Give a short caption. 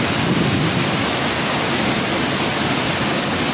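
Waterfall pouring into a rock pool: a loud, steady rushing of falling water.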